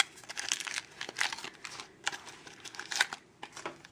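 Plastic and foil toy packaging crinkling and crackling in irregular bursts as it is unwrapped by hand, with a little tearing.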